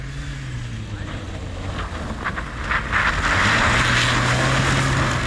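Volkswagen Golf Mk3 engine held at steady high revs, dipping briefly and then held again, as the car slides on snow; a rushing noise of spinning tyres and thrown snow grows louder about two and a half seconds in as the car passes close.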